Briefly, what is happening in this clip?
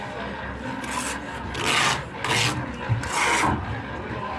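Hand work on a building site: repeated scraping and rubbing strokes, broken by a few sharp knocks.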